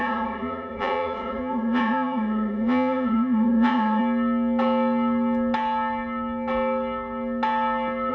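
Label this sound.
church bell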